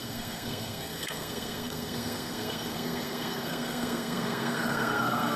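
A motor vehicle going by at a distance over a steady low hum: it grows louder over the last couple of seconds with a slightly falling whine. A single sharp click comes about a second in.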